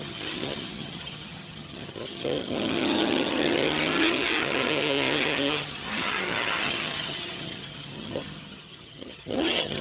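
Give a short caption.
Motocross bike engine revving hard and dropping back again and again as it is ridden around a dirt track, the pitch climbing and falling with each gear and throttle change.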